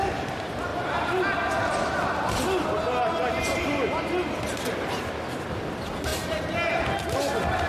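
Boxing arena during a bout: shouting voices from the crowd and corners over a steady hubbub, with occasional sharp thuds of gloves landing and feet on the ring canvas.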